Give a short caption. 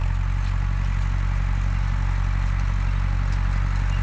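Massey Ferguson 178 tractor's Perkins four-cylinder diesel running steadily while driving across the field, heard close up from the seat.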